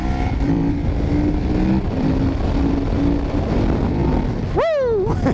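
KTM 1190 Adventure's V-twin, fitted with a full aftermarket exhaust, running hard at road speed at a fairly steady pitch under a dense rush of wind and road noise.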